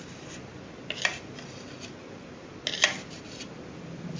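Three or four light clinks and scrapes of kitchenware as thick mayonnaise is poured out of a mixer jar into a bowl, over a faint room hum.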